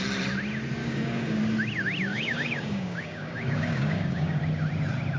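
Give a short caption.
Off-road race vehicle's engine revving up and down several times as it drives the rough dirt course.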